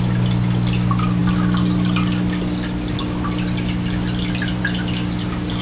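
Aquarium water dripping and trickling faintly, many small irregular drips, over a steady low hum from the tank equipment.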